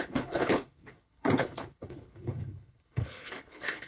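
Tabletop handling noises: paper rustling and a few knocks and clatters as a pair of scissors is fetched, the loudest a sharp knock about one and a half seconds in and a duller thud a little after three seconds.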